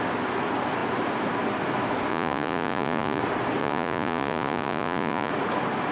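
Steady background noise: a constant even rushing hiss with a thin high whine running through it, and one short click near the end.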